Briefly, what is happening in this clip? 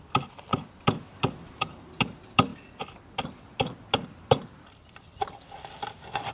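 Walnuts being crushed with a hand-held stone in a terracotta bowl.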